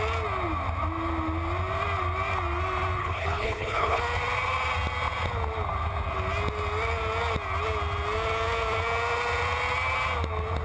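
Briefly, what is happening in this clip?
Winged sprint car's engine at racing speed, heard from on board.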